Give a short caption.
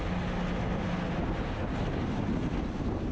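Schwarzkopf Speed Racer coaster train running along its steel track, heard from the back car: a steady, loud rumble and clatter of wheels on rails.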